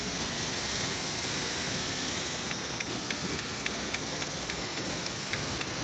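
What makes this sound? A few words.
waterfall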